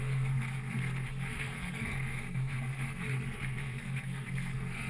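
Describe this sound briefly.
Boat motor running steadily with a low, even hum.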